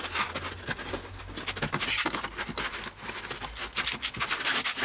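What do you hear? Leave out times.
Irregular rustling, clicks and light knocks as the foam insulation panel inside a BMW E39 front door is handled and pressed into place.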